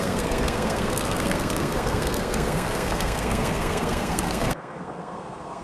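Steady rush of a creek's fast white water. About five seconds in it cuts off abruptly to a much quieter, muffled wash, as heard from a camera held at the waterline.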